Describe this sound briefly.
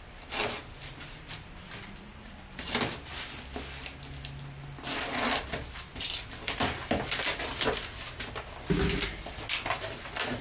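A cardboard box being opened by hand.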